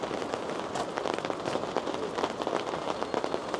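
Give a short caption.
Rain falling on a Snowline Vistadome camping tarp overhead: a dense, uneven stream of sharp drop taps over a steady hiss.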